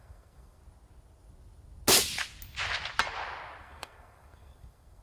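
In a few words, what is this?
rifle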